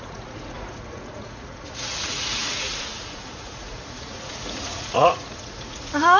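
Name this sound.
frying meat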